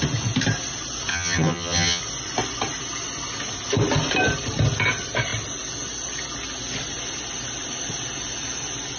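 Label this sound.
water tap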